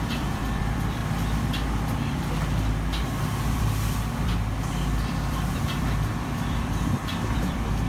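A fishing boat's engines running steadily at speed, a constant low drone under the rush of wind and churning water, with a few brief sharp hits scattered through.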